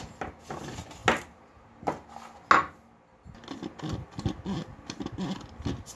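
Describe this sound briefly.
A lacquered metal lamp arm and its old wiring handled on a worktop as the wires are pulled out of the arm tube: irregular light knocks, clinks and scraping.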